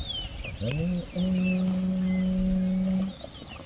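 Birds chirping in short falling notes, with a low hum that slides upward about a second in, then holds one steady note for about two seconds and stops.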